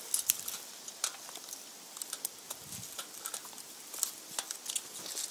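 Near quiet, with scattered faint clicks and light rustling as a mountain bike tire and tube are handled on the rim.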